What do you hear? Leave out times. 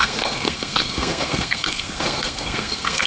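Close-miked eating sounds.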